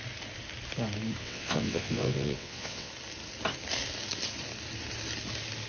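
Chicken, pork chops and sausages sizzling on a charcoal grill grate, a steady fizzing hiss. A few sharp clicks of metal tongs against the grate as the meat is turned.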